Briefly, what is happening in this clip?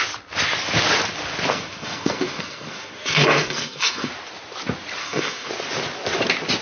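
Footsteps on a hard floor and rustling handling of a cloth handbag.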